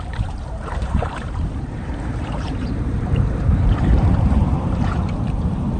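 Wind buffeting the microphone: a low, uneven rumble that grows louder through the stretch, with a few faint brief sounds over it.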